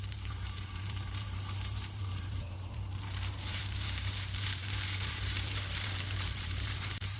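Poha-and-egg adai batter sizzling on a hot nonstick dosa tawa as a steel spoon pats and spreads it into a round, with light scraping from the spoon.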